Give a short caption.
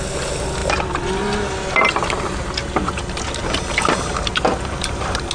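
Scattered clicks and taps of cooked snail shells being handled and picked at with sticks over metal trays.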